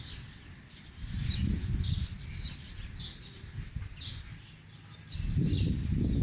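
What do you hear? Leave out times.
Many small birds chirping.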